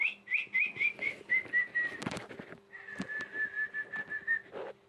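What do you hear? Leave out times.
Young rose-ringed parakeet (Indian ringneck) whistling a string of short calls, each a brief rising or falling whistle, given in bouts with pauses between.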